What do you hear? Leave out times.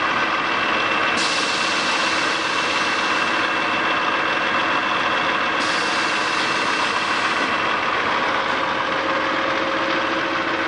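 Peterbilt semi truck's diesel engine idling steadily.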